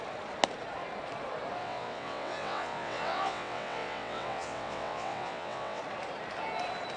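Ballpark crowd murmur with scattered voices, and one sharp pop about half a second in: a pitched baseball smacking into the catcher's mitt, called a ball.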